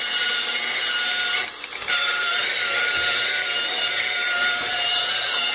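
Electric rotary polisher running steadily with a whine as its pad works a polish-and-sealant mix over a painted stove top, with a brief dip in the motor sound about two seconds in.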